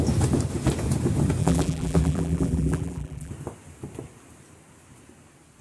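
Strong storm wind gusting across the microphone with a heavy rumble and sharp clicks, easing about three seconds in to a softer rustle of wind through the trees.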